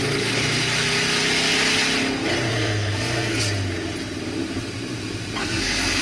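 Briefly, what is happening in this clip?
Manual-transmission car engine with no exhaust fitted, idling steadily.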